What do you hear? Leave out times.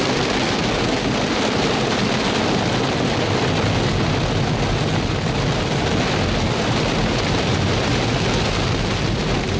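Rain hitting the roof and windshield of a moving Tesla electric car, heard from inside the cabin as a steady dense hiss, mixed with tyre noise on the wet road.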